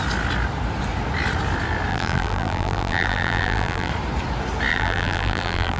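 A bird cawing: four drawn-out, harsh calls about a second and a half apart, over a steady low rumble.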